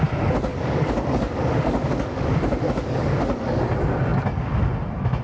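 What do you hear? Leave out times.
JR Shikoku 2700-series four-car diesel train passing close by: a steady engine hum as it approaches.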